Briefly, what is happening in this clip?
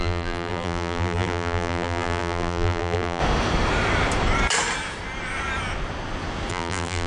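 Electric suburban train running past a level crossing.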